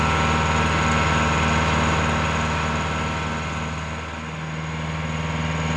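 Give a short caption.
Perkins diesel engine of a 2007 Haulotte HA41PX articulating boom lift running steadily while the boom is operated.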